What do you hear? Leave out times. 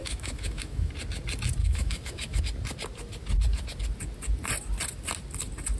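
Guinea pig biting and chewing a piece of raw winter squash held in a hand.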